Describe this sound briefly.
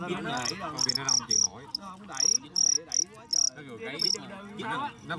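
Fighting crickets chirping in short, high-pitched bursts, repeated in irregular runs.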